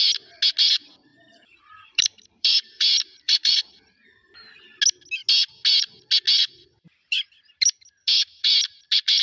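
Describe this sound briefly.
Black francolin (black partridge) calling.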